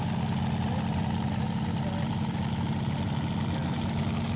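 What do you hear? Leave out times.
Injected Mopar Hemi V8 of a front-engine dragster idling steadily, dipping and picking up its revs a couple of times.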